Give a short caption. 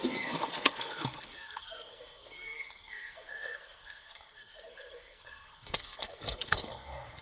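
Birds calling at a rural riverside.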